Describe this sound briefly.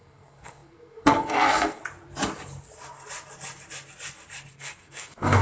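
Utensils clattering and scraping on a nonstick tawa as a paratha is handled on it, in a run of quick scrapes and taps.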